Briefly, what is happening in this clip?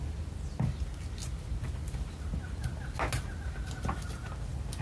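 Fresh green bean pods being shelled by hand: faint, scattered snaps and clicks as the pods are split and the beans drop out.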